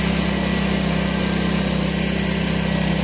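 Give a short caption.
Small petrol engine of the tow vehicle running steadily while pulling a homemade barrel train through tall grass.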